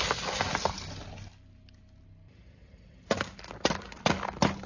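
A car tyre crushing paper boxes of caramel popcorn, a dense crackling crunch that dies away about one and a half seconds in. Then four sharp bangs about half a second apart as the tyre rolls over a row of four aluminium drink cans and crushes them.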